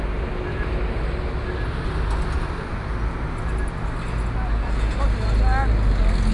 Dongcheng Rd., Pudong New Area - At intersection
Traffic signal sounds, Binaural recording, Zoom H6+ Soundman OKM II
Shanghai, China